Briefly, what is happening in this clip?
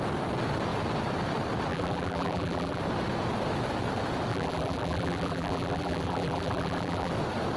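Light aircraft in cruise flight: a steady rush of engine, propeller and airflow noise that holds even throughout, with no clear engine tone standing out.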